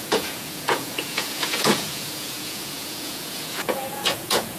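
Scattered sharp plastic clicks and taps as a power cord's plug is handled and pushed into a wall outlet. The loudest click comes about two seconds in, and a few more follow near the end.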